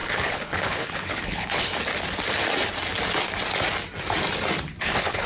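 Clear plastic packaging bag crinkling and rustling as it is handled and pulled open by hand, with several sharper crackles.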